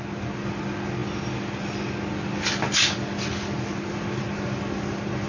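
Two short scratchy strokes of a marker on a whiteboard about two and a half seconds in, over a steady low room hum.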